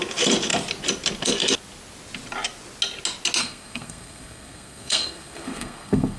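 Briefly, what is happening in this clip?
Plastic spool-holder arms being handled and fitted onto a 3D printer's aluminium top frame: scattered light clicks, knocks and rattles of plastic and small hardware.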